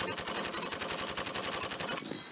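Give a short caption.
Tripod-mounted belt-fed machine gun firing rapid automatic bursts.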